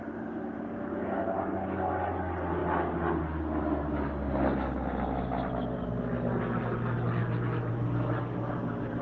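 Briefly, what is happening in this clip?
A Supermarine Spitfire's V12 piston engine droning as the aircraft flies a display.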